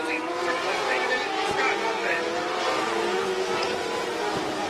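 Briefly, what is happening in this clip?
Several winged sprint car engines racing round a dirt oval, their engine notes rising and falling as the cars pass and circle the track.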